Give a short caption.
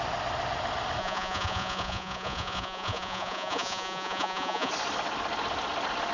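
Scania lorry's diesel engine running steadily at idle close by, with a few sharp clicks scattered through.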